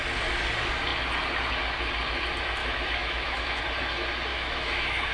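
Steady background hiss over a low hum, with no speech.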